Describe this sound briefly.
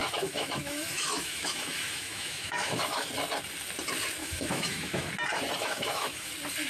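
Chicken with dried roselle leaves frying in a wok with a steady sizzle.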